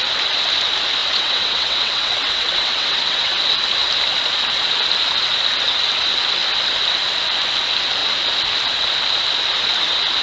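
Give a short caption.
River water running steadily over a shallow, rocky riffle, an even rushing sound, with a steady high-pitched hiss laid over it.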